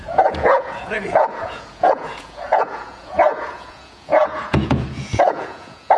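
A 14-month-old Cane Corso barking repeatedly at a helper hidden in a training blind, about one bark every two-thirds of a second. This is the hold-and-bark at the blind in IPO protection training.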